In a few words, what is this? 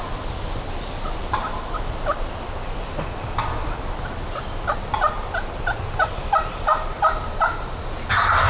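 wild turkey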